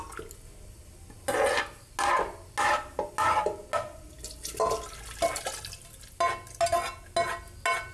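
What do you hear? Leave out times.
A metal spoon clinking, knocking and scraping against an aluminium pressure cooker as chicken stew is spooned into it, in many short, irregular strokes.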